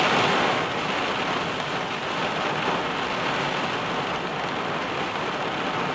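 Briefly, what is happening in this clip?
Heavy rain falling on a car's roof and windscreen, heard from inside the car: a steady, dense hiss.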